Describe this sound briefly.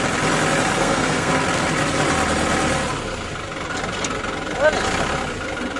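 Tractor engine running steadily under load, driving a straw baler through its PTO shaft.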